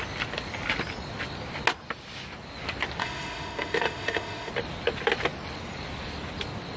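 Scattered small clicks and knocks of objects being handled and set down, with one sharp loud click about one and a half seconds in and a cluster of knocks a little later, over a steady faint hiss.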